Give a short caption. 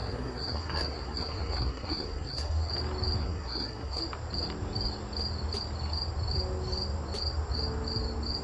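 Insects chirping outdoors.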